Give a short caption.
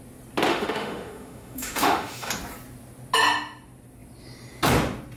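A microwave oven being loaded.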